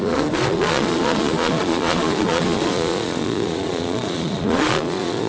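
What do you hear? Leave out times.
A car engine revved hard over and over.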